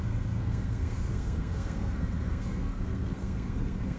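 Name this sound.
dog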